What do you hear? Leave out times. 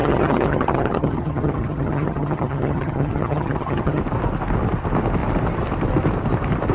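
A stampeding cattle herd.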